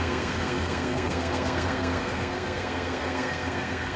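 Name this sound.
freight train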